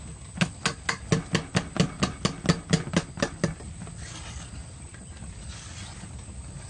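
Wire whisk beating thick batter in a stainless steel bowl, its wires knocking against the bowl's side about four times a second for about three seconds. It then gives way to a softer swishing as the batter is stirred.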